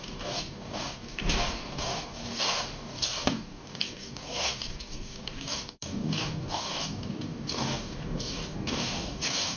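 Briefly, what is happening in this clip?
Hands mixing a dry, crispy fried snack mix of sev, fried lentils and cashews on newspaper.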